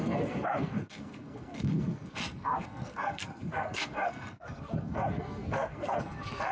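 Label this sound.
dog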